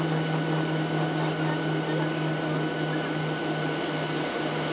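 Steady cabin noise inside a Boeing 737-700 taxiing: a low hum with a thin higher whine over an even hiss of air.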